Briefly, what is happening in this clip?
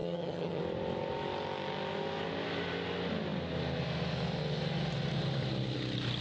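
Classic racing motorcycle engines running hard under acceleration, several pitched engine notes layered together.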